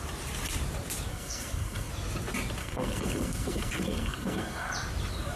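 Outdoor yard ambience: birds give short, high, falling chirps now and then, over a steady low rumble. A few sharp clicks fall within the first half, the loudest about half a second in and near the middle.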